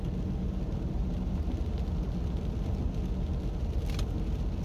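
Steady in-cabin engine drone and tyre noise of a vehicle driving on a wet road, with one faint click about four seconds in.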